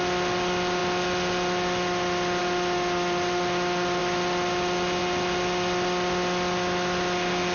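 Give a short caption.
Electric motor and propeller of a Skywalker FPV plane heard through the onboard camera's audio: a steady droning tone over a constant hiss.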